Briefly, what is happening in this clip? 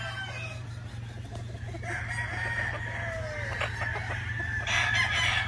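Gamefowl roosters crowing again and again.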